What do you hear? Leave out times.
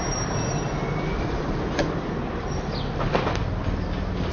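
Steady low rumble of a distant formation of military aircraft passing over a city.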